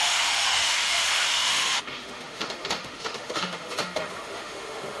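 A steady, loud hissing noise cuts off abruptly about two seconds in. It is followed by a run of sharp metallic clinks and knocks as the steel gear blank is handled in the three-jaw chuck of a milling machine's dividing head.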